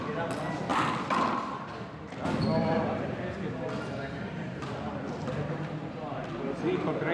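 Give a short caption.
A frontón ball being hit and bouncing off the walls and floor of an enclosed court during a rally.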